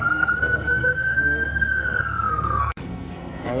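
Emergency vehicle siren wailing over the rumble of city traffic: one slow rise and fall in pitch, cut off suddenly about three seconds in.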